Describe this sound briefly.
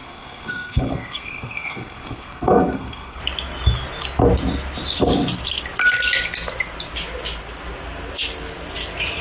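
Fingers tearing common dock leaves over a bowl of water, with drips and small bits of leaf falling into it: about five separate small plops.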